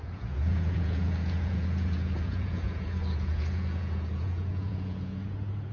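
Low, steady hum of a motor vehicle's engine that comes in about half a second in and holds, easing off slightly near the end.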